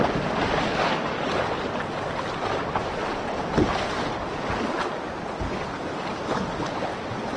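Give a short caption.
Rushing whitewater of a river rapid, heard from a canoe running through it, with a few short sharp hits scattered through the rush.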